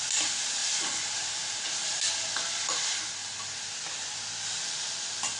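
Banana flower stir-fry sizzling in a pressure cooker pan while a steel ladle stirs it, with a few sharp knocks of the ladle against the pan.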